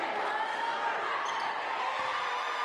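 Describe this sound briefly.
Basketball game sound in a gym hall: a ball bouncing on the court, with a steady din of crowd voices and shouts from the stands.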